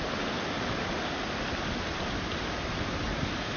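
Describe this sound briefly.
Steady rushing of a flooded creek, with wind buffeting the microphone in low gusts.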